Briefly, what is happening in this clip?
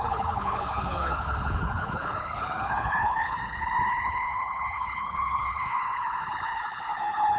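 Several fire truck sirens wailing at once, their pitches rising and falling out of step with each other, over the low rumble of the trucks' engines.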